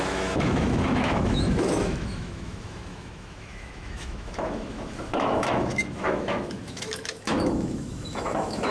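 A series of loud bangs and clattering knocks, coming in several separate bouts, over a steady low engine rumble.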